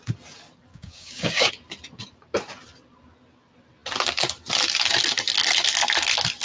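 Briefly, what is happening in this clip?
A trading-card pack wrapper being torn open and pulled off.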